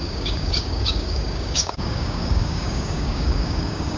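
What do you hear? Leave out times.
Steady, high-pitched drone of insects.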